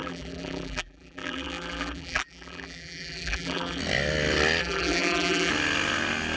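Dirt bike engine heard from the rider's helmet, revs rising and falling as it is ridden hard on a sandy trail, with two sharp knocks about a half and two seconds in. The engine climbs and stays high from about two and a half seconds in.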